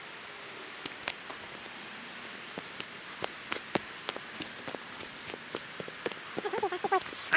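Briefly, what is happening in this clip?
Steady rain hiss.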